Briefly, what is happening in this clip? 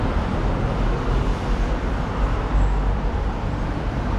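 Road traffic on a busy city street: a steady rumble of passing cars.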